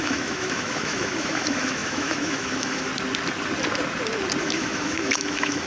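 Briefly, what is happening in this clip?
Wet squishing of hands rubbing thick spice marinade into raw chicken leg pieces on a plastic plate, with a few sharp clicks.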